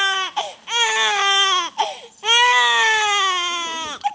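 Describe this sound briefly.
Infant crying hard in a series of long wails, about four of them with a short one between, each falling in pitch, with brief catches of breath between cries.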